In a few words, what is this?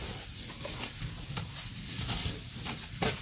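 insects and bamboo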